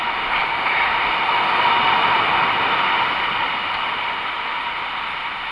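Ocean surf washing up a sand beach, a steady hiss of breaking waves and foam that swells about a second in and eases off toward the end.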